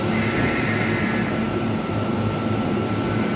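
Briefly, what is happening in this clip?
Kintetsu express electric train at a station platform: a steady low hum while it stands.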